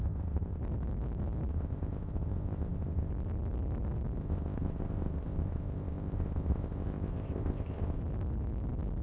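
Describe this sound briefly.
Strong wind blowing on the microphone: a loud, steady low rumble that does not let up.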